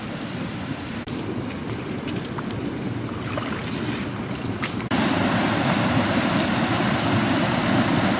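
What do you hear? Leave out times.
Fast-flowing, muddy river rushing over shallow rapids.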